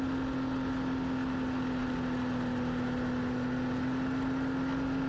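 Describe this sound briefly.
Snowmobile engine running at a steady cruising speed, its pitch drifting only slightly up and down.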